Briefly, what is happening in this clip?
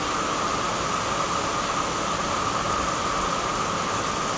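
Heavy rain pouring steadily onto leaves, potted plants and roof tiles: an even, unbroken hiss.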